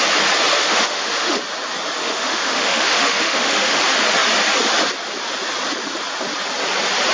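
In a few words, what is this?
waterfall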